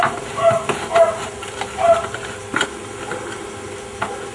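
Screwdriver turning small screws into a metal amplifier chassis cover: a handful of light clicks at irregular intervals, some followed by a short squeak.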